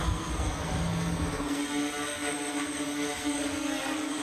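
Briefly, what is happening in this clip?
Vusion Rise 250 mm racing quadcopter's motors and propellers buzzing as it lifts off and flies.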